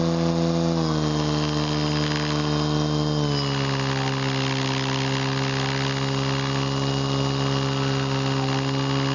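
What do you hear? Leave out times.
Model airplane's motor and propeller heard from a camera riding on the plane.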